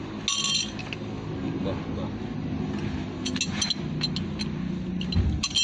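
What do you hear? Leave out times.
Light metallic clinks and scrapes of a pipe wrench and metal fitting being handled on a water pipe.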